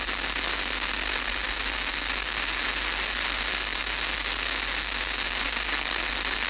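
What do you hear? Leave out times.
A steady, even hiss of static-like noise that starts abruptly.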